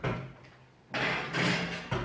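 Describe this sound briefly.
Groceries being unpacked from a reusable shopping bag onto a kitchen counter: irregular rustling and knocks as items are pulled out and set down.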